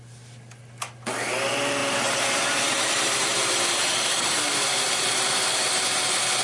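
Hyla water-filtration vacuum cleaner switched on: a click, then about a second and a half in the motor starts abruptly, spins up within half a second and runs steadily with a loud rushing whine.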